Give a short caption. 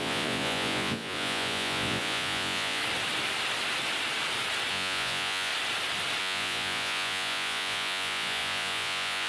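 Steady rain falling in a thunderstorm, an even hiss throughout.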